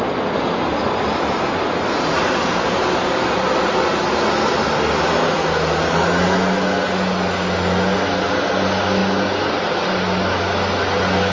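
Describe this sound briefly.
Heavy vehicle engine running under a steady wash of machine noise.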